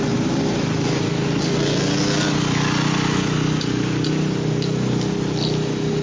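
A car driving past on a wet street, its tyres hissing on the wet pavement about one and a half to two and a half seconds in, over the steady hum and whine of a vacuum tanker truck running at the curb.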